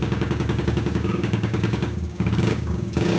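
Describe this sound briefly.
Suzuki GD110's single-cylinder four-stroke engine idling on a newly fitted Mikuni PWK 28 mm flatslide carburetor while its air screw is adjusted.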